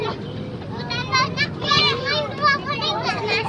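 Young children shouting and calling out in high, excited voices while playing, with a burst of quick high-pitched cries from about half a second in.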